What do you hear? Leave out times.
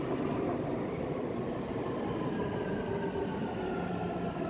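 Istanbul metro train arriving at an underground station.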